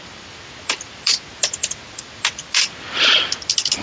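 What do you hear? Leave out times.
Computer keyboard typing.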